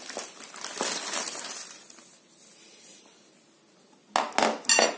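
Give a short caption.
Clear plastic zip-lock bags of mounting hardware crinkling and rustling as they are handled, in repeated bursts.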